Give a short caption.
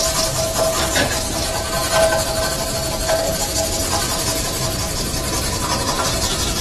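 Pencil lead scribbling rapidly back and forth across the back of a sheet of printer paper, coating it with graphite for a transfer.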